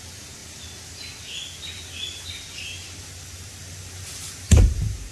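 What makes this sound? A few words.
camera handling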